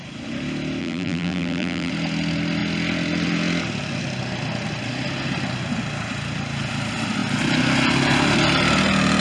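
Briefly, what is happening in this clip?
A four-wheeler (ATV) engine running under changing throttle, its pitch rising and falling.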